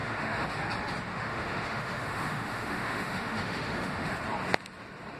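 R160B subway train running on elevated track, heard from inside the car: a steady rumble and hiss of wheels on rails. Near the end a single sharp click, after which the noise drops for a moment and builds again.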